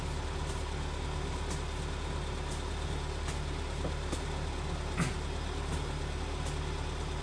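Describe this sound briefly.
Off-road vehicle's engine idling steadily, heard close from the hood, with a few brief faint clicks over it.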